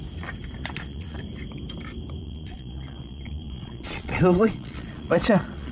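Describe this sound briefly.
Scraping, crunching and rustling of footsteps on rocks and dry brush and of a capped plastic tube container being handled.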